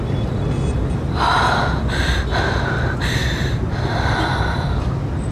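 A young woman's stifled, gasping sobs, muffled behind her fist: four short breaths between about one and a half and four and a half seconds in, the first the loudest.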